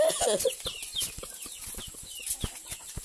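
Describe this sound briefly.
Village chickens (ayam kampung) clucking.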